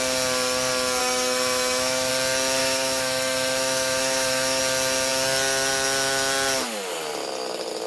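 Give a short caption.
RCGF 15cc Stinger two-stroke petrol engine driving a propeller at full throttle while its top end is tuned.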